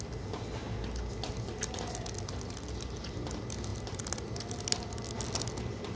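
Thin clear plastic sushi wrapping crinkling and crackling in short scattered clicks as a piece of egg nigiri is worked free of it with chopsticks, over a steady low background rumble.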